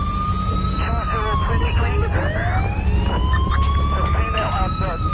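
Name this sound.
siren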